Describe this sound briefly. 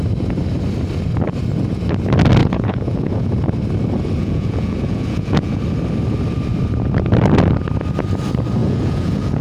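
Wind buffeting the microphone over the steady low rumble of a moving vehicle.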